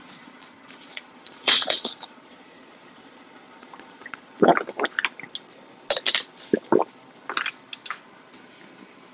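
Scattered short clicks and taps in a few small clusters, about one and a half, four and a half, six and seven and a half seconds in, with near quiet between them.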